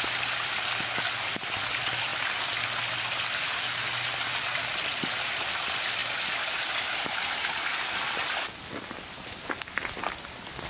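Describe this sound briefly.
Rain falling in a forest, a steady patter with individual drops ticking sharply.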